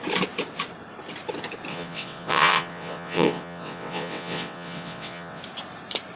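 Small handling noises on a craft table: faint rustles and taps as a card is moved across the desktop, with one short sharp clack about two and a half seconds in.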